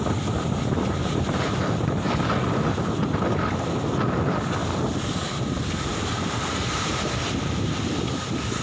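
Wind buffeting the microphone with a heavy rumble, over the wash of waves breaking on a sandy beach.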